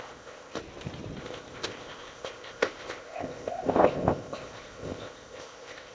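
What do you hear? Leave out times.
Footsteps on dirt and grass as a paintball player moves between bunkers.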